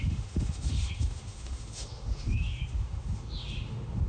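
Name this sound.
bird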